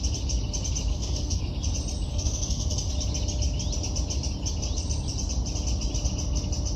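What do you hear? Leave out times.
Dawn chorus: many songbirds singing at once, their songs overlapping into a steady high twittering, over a low steady rumble.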